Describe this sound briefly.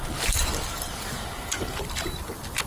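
Fishing reels and tackle during casting and retrieving: a few faint, scattered clicks and ticks.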